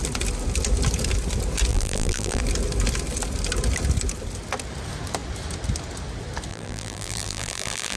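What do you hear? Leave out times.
Wood fire crackling in a brick oven, with scattered sharp pops over a low rumble.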